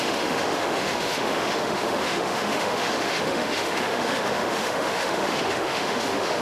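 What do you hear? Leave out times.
Train moving at steady speed, its wheels clicking over the rail joints above an even running noise.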